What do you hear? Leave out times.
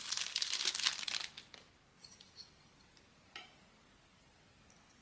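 Blind-box packaging being torn open and crinkled by hand.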